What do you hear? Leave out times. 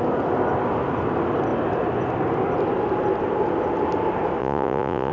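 Distant jet engine rumble of a climbing Boeing 767-300ER's General Electric CF6 turbofans, a steady even roar.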